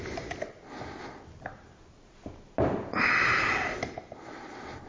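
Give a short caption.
Sharp metallic clicks and knocks of a wrench working a rocker shaft nut on an aluminium Harley-Davidson Sportster rocker box.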